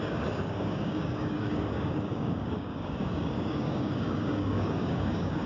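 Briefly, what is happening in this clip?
Autorack freight cars rolling past: a steady rumbling noise of steel wheels on rail, with a few faint knocks.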